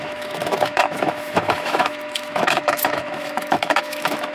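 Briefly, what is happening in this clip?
Clear packing tape being pulled off its roll and pressed onto a cardboard box, with the box being handled: a dense run of sharp clicks, rips and knocks.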